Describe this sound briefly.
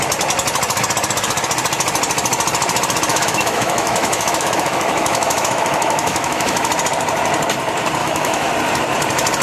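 Small engine of a rail trolley running steadily, a rapid, even clatter, as the trolley travels along the track.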